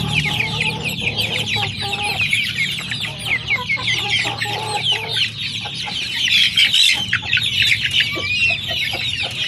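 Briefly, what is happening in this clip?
A flock of kampung (Indonesian native) chickens clucking and calling continuously in a dense chorus as they feed at a trough.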